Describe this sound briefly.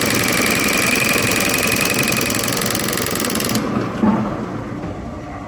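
Milling machine spindle running steadily with a boring-and-facing head fitted.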